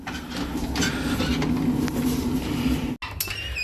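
Garage door opener running, a steady mechanical rumble and hum that cuts off suddenly about three seconds in.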